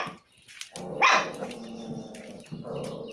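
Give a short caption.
Dog barking in bursts.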